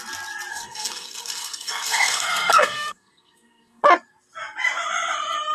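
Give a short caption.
Chickens calling.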